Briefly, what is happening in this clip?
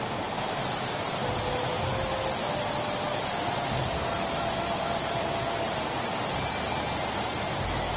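Steady rush of a waterfall plunging into a rock pool: a dense, even hiss of falling water. A faint, slow tune of single held notes that step up and down sits underneath it.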